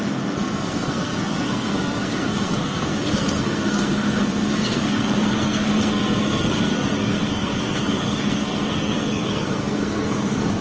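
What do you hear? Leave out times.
JCB Fastrac 4190 tractor running while pulling a Fendt 4160V round baler at work: a steady engine drone with a constant low hum, growing gradually louder as the outfit comes closer.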